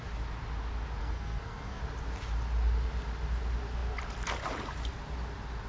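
Wind buffeting the microphone as a steady low rumble over a soft wash of river water, with a brief sharper noise about four seconds in.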